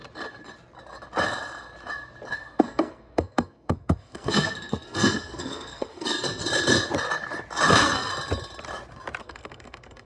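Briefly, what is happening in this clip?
Cardboard 24-bottle cases of Stella Artois being lifted, set down and slid into place while a pallet is stacked: repeated thunks and cardboard scraping in bursts, with quieter stretches between.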